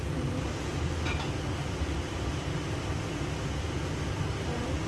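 Kitchen range hood exhaust fan running with a steady whooshing hum, with one light clink about a second in.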